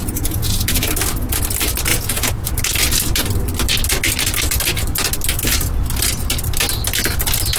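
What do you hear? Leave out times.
Glass debris tinkling and clinking: a dense, continuous patter of small sharp clicks, over a low steady rumble.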